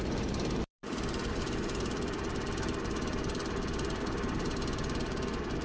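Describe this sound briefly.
Steady running noise of an ER2R electric multiple unit heard from inside the car as it travels, with the hum of its traction motors and the wheels on the rails.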